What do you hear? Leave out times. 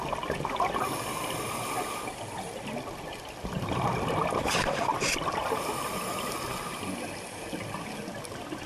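Scuba diver breathing on a regulator, heard underwater.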